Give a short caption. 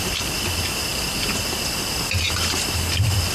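Steady high chirring of insects, two unbroken tones, with a few short clicks and scrapes of a spoon against a plate and food wrapper while someone eats.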